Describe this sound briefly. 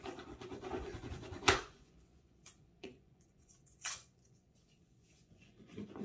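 Marker scratching as it colours on paper, with scattered clicks of pens being handled and set down on the tabletop.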